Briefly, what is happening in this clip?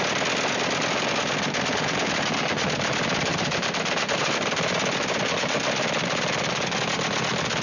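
Front-engine dragster's engine running loud through open zoomie headers, the exhaust crackling and popping as it spits flames.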